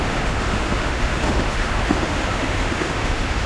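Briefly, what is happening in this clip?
Water from a sculpture fountain splashing and trickling steadily into a shallow pool, over a low steady rumble.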